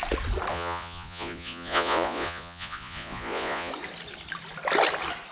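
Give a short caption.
Kayak paddle strokes.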